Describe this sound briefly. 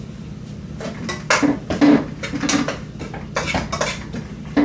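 Spoon stirring in a stainless steel cooking pot.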